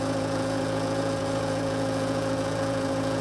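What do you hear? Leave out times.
Case 580C backhoe's engine running steadily at idle, heard from inside the cab: a constant, even hum with no change in speed.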